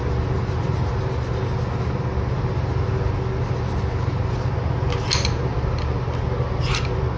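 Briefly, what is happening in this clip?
Deli watercolour pencil scratching on paper as a swatch is coloured in, faint over a steady low hum.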